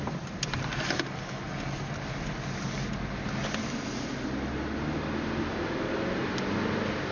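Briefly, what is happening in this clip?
A car driving, heard from inside the cabin: engine and tyre-on-road noise throughout.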